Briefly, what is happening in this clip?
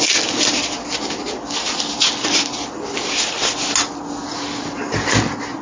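Tissue wrapping rustling as a small gift is unwrapped and handled.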